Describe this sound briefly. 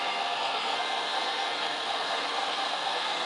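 Steady whirring hum of small electric motors from remote-control model machines running.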